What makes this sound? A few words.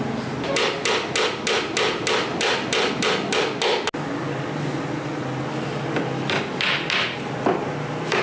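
hammer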